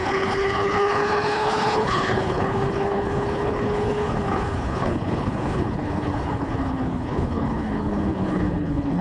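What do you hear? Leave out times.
Suzuki 1000 cc superbike engine heard from on the bike at racing speed, over steady wind rush.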